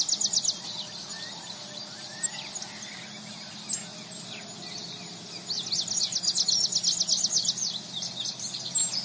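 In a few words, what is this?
insects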